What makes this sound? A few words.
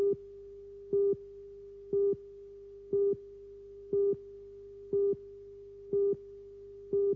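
tone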